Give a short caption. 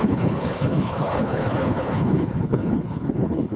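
Airbus A320-family airliner on final approach passing low overhead.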